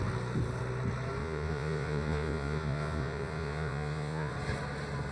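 Kubota M6040SU tractor's diesel engine running steadily under load as it ploughs a field, with an even drone.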